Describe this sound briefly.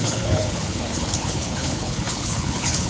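Steady low rumbling background noise.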